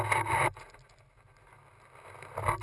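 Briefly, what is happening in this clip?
Handling noise from a GoPro carried on foot through snow: irregular bursts of scraping and crunching from footsteps in snow and clothing or branches rubbing past the camera.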